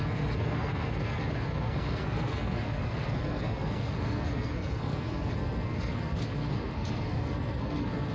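Diesel locomotive running under power at the rear of a short passenger train as it pulls away. A steady low engine rumble mixes with rail noise and fades slowly with distance.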